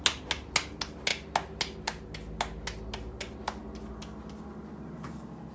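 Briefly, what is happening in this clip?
Hands patting a ball of corn masa between the palms to shape it into a thick round.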